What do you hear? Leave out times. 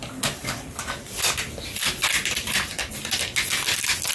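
Small plastic toy pieces and their wrapping being handled: irregular light clicks, taps and crinkling, with no steady tone.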